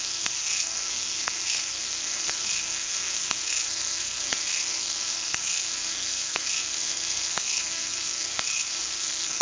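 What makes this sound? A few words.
camera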